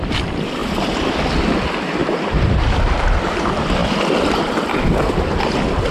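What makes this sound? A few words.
wind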